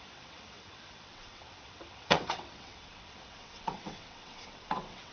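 Kitchenware knocking on an enamel bowl and metal worktop: one sharp loud clink about two seconds in, then two softer knocks about a second apart, over a quiet steady hiss.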